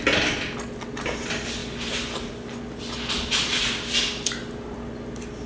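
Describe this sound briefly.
Close-miked eating: a metal fork clicking and scraping on a griddle pan, with chewing and mouth sounds in between, as short irregular clicks over a faint steady hum.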